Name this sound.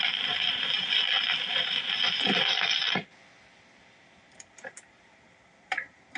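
record player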